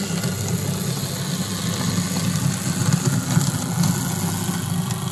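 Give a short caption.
Model railway train running past over the rails and points: the hum of the locomotive's small electric motor and the rumble of the wagon wheels, rising as the train approaches.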